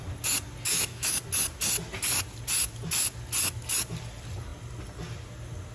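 Aerosol can of rust-proofing spray fired in about ten short hissing bursts, roughly three a second, onto a car's underbody; the bursts stop about four seconds in.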